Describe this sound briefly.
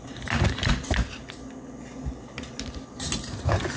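Handling noise from a phone being held and repositioned: irregular clusters of taps, clicks and small knocks from fingers and the phone's body, a few of them heavier thuds.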